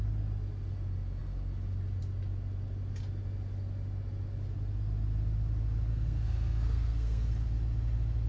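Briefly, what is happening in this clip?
MAZ-203 city bus under way, heard from on board.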